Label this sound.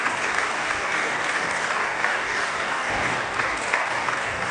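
applause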